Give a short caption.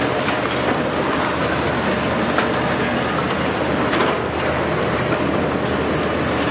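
Diesel engines of demolition excavators running steadily under a continuous crackle and clatter of concrete being crushed and debris falling as a high-reach excavator breaks down a building.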